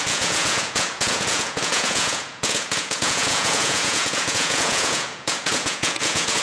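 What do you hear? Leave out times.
A long hanging string of Chinese firecrackers going off in a rapid, continuous crackle of sharp bangs, too dense to count, with only a few momentary gaps.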